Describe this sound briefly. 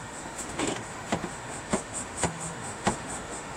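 Scattered small clicks and knocks of hand-fitted mounting hardware, a nut and lock washer worked onto a bolt from inside the hull through the speaker opening.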